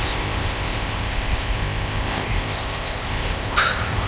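Marker pen writing on a whiteboard: faint, intermittent strokes over a steady low hum.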